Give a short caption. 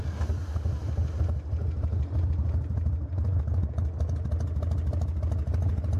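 1992 Harley-Davidson Dyna Glide's 1340 cc Evolution V-twin being started.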